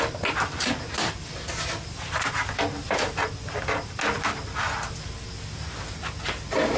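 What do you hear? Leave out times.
Handling noise on a workbench: scattered clicks, knocks and rubbing as a power cord and cables are moved around the opened monitor chassis.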